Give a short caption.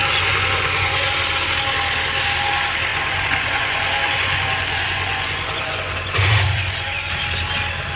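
Tractor's diesel engine running steadily under load while pulling a chisel cultivator through dry ground, heard across the field.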